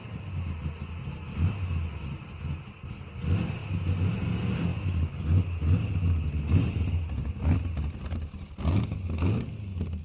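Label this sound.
car engine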